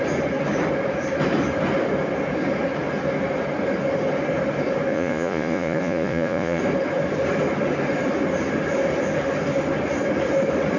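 Metro train running at a steady speed, heard from inside the passenger carriage: a loud, even rumble with a steady whine on top.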